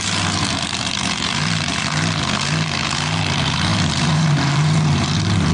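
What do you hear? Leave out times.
Mega truck engine running hard close by, its pitch rising and falling several times as the driver works the throttle over the obstacle course. It gets louder as the truck comes past.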